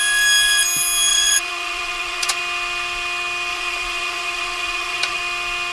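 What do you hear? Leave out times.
DeWalt compact router running at speed with a high whine, routing a roundover on the tabletop edge.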